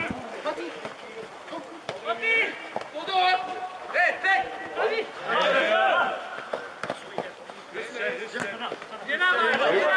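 Footballers' voices calling and shouting across the pitch during open play, with a couple of sharp thuds of the ball being kicked near the middle.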